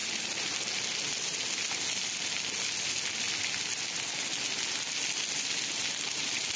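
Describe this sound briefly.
Steady rain falling on a wet cobblestone street: an even hiss of drops on stone and puddles.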